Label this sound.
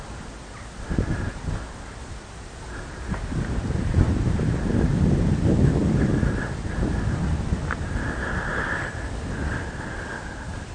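wind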